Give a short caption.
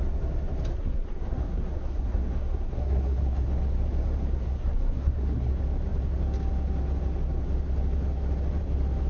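A semi truck's engine and road noise heard inside the cab while cruising at highway speed.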